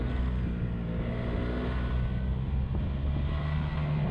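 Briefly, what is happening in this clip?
Yamaha Bravo snowmobile's 250cc single-cylinder two-stroke engine running under load while riding, its pitch rising and falling several times as the throttle changes.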